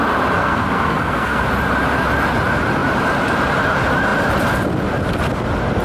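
Fire engine siren warbling rapidly over a steady rumble of traffic. The siren's higher tones drop away about five seconds in.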